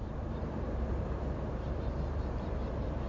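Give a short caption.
Steady low rumble of a small coastal tanker's engine as it passes close by, with a wash of wind and water noise over it.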